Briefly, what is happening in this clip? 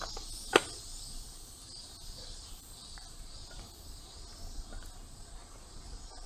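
A chorus of cicadas buzzing steadily, with a few sharp clicks.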